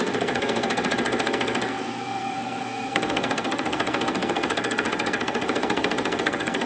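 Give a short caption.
Milling machine running, its offset boring head spinning and cutting a cam profile in a steel drill-rod blank in repeated passes. The sound is steady and loud.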